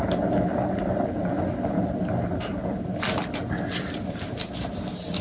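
Paint-pouring turntable spinning a canvas fast, giving a steady whirring hum that eases slightly, with a few light clicks in the second half.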